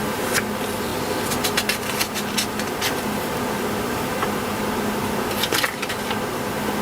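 Paper instruction booklet being handled and its pages turned: short crisp rustles about half a second in, a cluster from one and a half to three seconds in, and again around five and a half seconds in, over a steady low hum.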